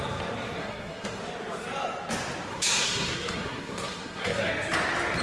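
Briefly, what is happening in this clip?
Spectators talking in a gym, with a basketball bouncing on a hardwood court and scattered thuds and knocks from play.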